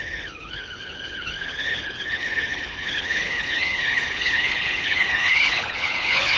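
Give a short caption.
Radio-controlled off-road truck's motor and drivetrain whining, the pitch wavering and slowly rising as the sound grows louder.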